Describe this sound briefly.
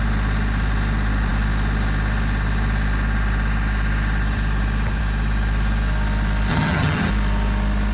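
Kioti CK3510 SE compact tractor's three-cylinder diesel engine running steadily at working speed. It drives a rear-mounted Bush Hog RT72G rotary tiller through the PTO while the tiller churns the soil.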